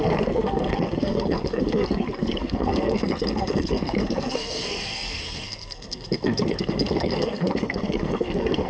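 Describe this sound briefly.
Scuba diver breathing through an open-circuit regulator.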